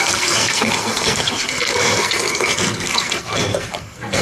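Thin gram-flour batter being poured into a kadai of sautéed spinach: a steady liquid pouring and splashing that tapers off near the end.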